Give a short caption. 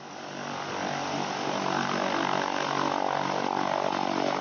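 Propeller floatplane's engine running at high power as the plane skims across a lake on its floats.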